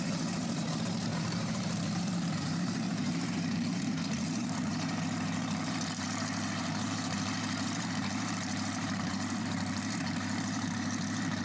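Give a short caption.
Mega mud truck's big engine running at a loud, steady idle as the truck rolls slowly, with no hard revving.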